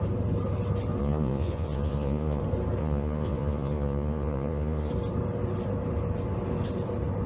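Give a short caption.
JR Kyushu 783 series electric multiple unit running at speed, heard from aboard motor car KuMoHa 783-7: a steady rumble with an even hum and a high steady whine. A few short clicks sound now and then.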